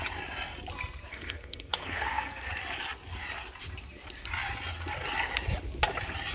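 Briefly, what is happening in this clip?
Metal ladle stirring atol de piñuela in a large cast-iron pot: liquid sloshing that swells and fades, with a few sharp clicks of the ladle against the pot.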